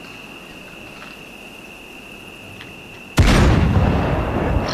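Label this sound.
rifle shot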